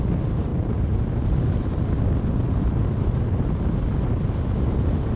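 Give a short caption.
Honda Forza maxi-scooter engine accelerating at full throttle.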